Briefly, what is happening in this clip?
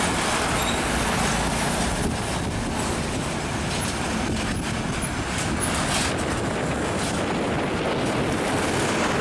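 Heavy diesel trucks and road traffic passing on a highway: engines running under load with steady tyre and road noise.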